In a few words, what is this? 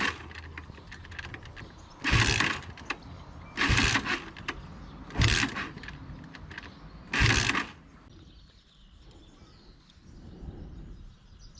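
motorcycle engine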